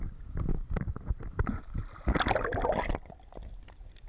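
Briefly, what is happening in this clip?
Water gurgling and sloshing close to the microphone in irregular bursts.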